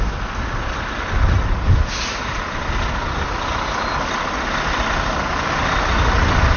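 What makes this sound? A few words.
wind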